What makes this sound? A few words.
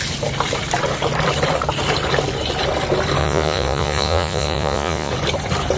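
pouring water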